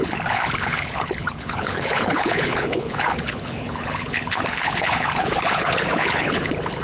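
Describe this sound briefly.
Legs wading through shallow muddy water, with irregular splashing and sloshing.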